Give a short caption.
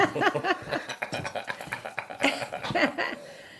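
White-faced capuchin monkeys calling excitedly in quick runs of short squeaky chirps as they scramble about, mixed with a woman's laughter.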